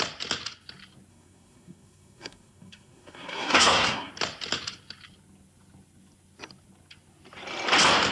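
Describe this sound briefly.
HMV 109 wind-up gramophone being wound by its hand crank.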